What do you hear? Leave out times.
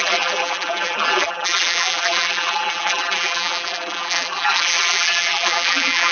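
Inline hockey play: a steady rush of skate wheels on the rink floor with frequent sharp clacks of sticks on the puck and on each other, and players' voices calling out now and then.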